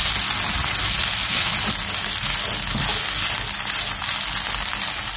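Shredded chicken, capsicum, corn and onion sizzling in oil in a nonstick frying pan while being stirred with a spatula: a steady frying hiss with a few faint clicks.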